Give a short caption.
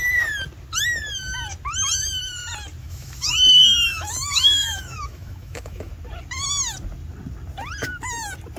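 Very young Maine Coon kittens meowing: many short, high mews that rise and fall in pitch.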